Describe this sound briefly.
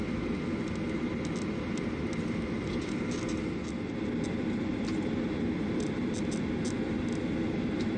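Cabin noise inside a Boeing 737-800 taxiing: its CFM56-7B engines at idle give a steady low rumble, with a faint steady whine above it.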